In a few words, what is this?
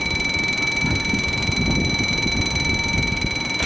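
crossing bell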